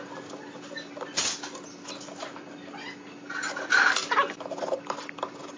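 Small scratching, scraping and knocking sounds of a curved wooden workpiece being handled, turned and pencil-marked on a wooden workbench, with one sharper knock about one and a half seconds in and a busier run of scrapes and knocks near the middle. A faint steady hum lies underneath.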